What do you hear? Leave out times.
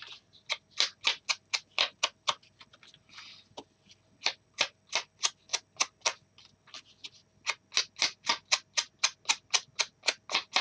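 A foam ink-blending pad, used without its handle, is rubbed quickly along the edges of paper pieces to ink them.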